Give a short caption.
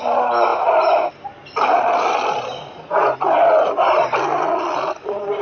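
Bengal tigress growling and calling again and again at her cubs, a stern scolding.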